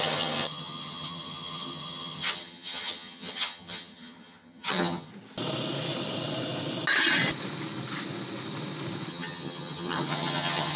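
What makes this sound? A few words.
frying food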